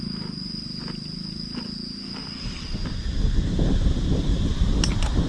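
A long, low animal call over a steady high insect whine, lasting about the first half. Then wind buffets the microphone with a rising rumble.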